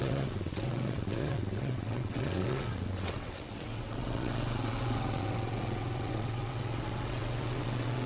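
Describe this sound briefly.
Honda 520 ATV's single-cylinder engine running under throttle as it wades through a creek, with water splashing against the machine.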